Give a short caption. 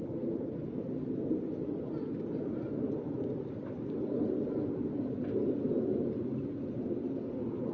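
Wind rumbling across the microphone outdoors in a snowstorm: a steady, low noise that rises and falls slightly in gusts.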